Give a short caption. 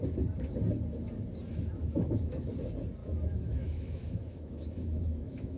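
Siemens Desiro RUS "Lastochka" electric train running at speed, heard from inside the carriage: a steady low rumble of wheels on the rails with scattered knocks.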